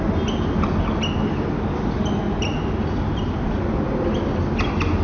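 Whiteboard marker squeaking in a series of short strokes as words are written, over a faint steady low hum.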